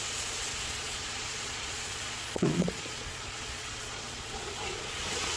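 Curry sizzling steadily in a hot pot over a gas burner, a hiss of frying. A brief voice sound about halfway through.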